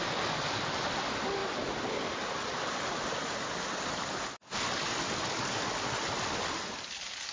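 Water rushing and splashing steadily at a waterfall and its stream. It breaks off for an instant about four seconds in and is a little quieter near the end.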